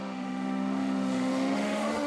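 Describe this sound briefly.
Rally cars driven flat out on a gravel stage, one after another, including a Subaru Impreza and a Volvo saloon: each engine revs hard and climbs in pitch as the car accelerates past, with loose gravel hissing under the tyres. The passes are joined by several abrupt cuts.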